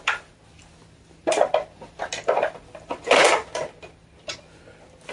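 Hard plastic toy parts being handled: a scattering of short clicks and knocks, the loudest about three and a half seconds in.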